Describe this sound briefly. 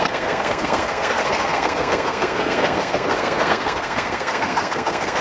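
Steam-hauled passenger train heard from a coach window while under way: a dense, steady rattle of rapid beats from the 4-8-2 steam locomotive and the wheels on the rails, with wind buffeting the microphone.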